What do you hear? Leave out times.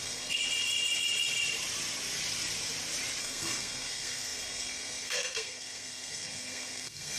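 Metal potato masher pressing and scraping through boiled potatoes in a glass bowl, with clinks of the metal against the glass.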